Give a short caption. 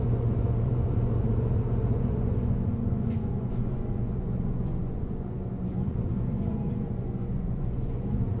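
Mercedes-Benz Citaro 2G Euro 6 city bus engine running under way.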